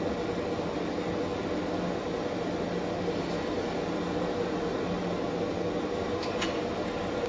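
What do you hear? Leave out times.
Steady roar and hum of a glassblowing furnace and its ventilation.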